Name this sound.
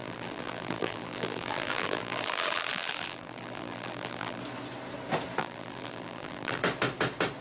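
freeze dryer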